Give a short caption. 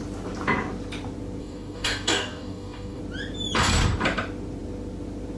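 A few soft knocks and clicks.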